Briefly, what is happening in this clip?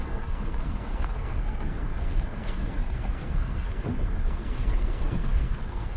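Steady low rumble of wind and water around a small open outboard boat at sea, heard from the stern.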